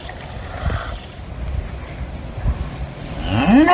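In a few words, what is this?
bull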